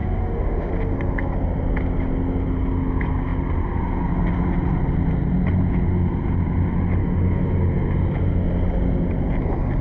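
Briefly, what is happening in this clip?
An engine running steadily at low speed.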